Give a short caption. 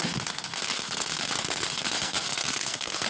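Ground fountain firework spraying sparks with a dense, rapid, continuous crackling.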